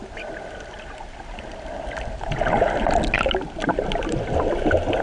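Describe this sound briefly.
Muffled underwater sound of water moving around a camera's waterproof housing, a steady gurgling wash.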